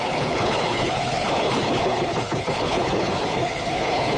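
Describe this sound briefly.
JR Freight container train, hauled by an EF66 electric locomotive, passing close by at speed.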